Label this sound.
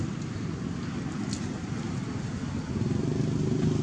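engine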